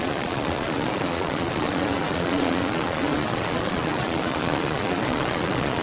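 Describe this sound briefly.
A waterfall's steady rush of falling water.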